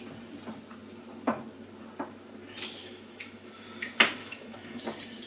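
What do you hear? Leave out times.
Wooden spoon stirring tomato stew in steel pots, with scattered light clicks and knocks of the spoon against the pots.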